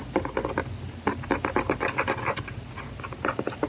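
Hard pizza crust crunching and crackling in quick runs of sharp clicks, with a short lull about three seconds in.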